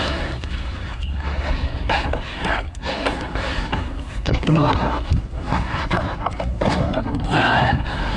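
Short grunts and breaths of effort from people heaving, with scattered scuffs and knocks of handling, over a low steady rumble.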